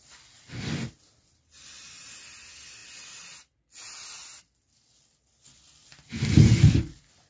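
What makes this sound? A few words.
spray can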